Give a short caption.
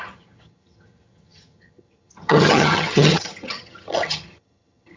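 Water splashing and dripping as a wet kitten is bathed and dipped in a plastic tub of water: irregular splashes and trickles.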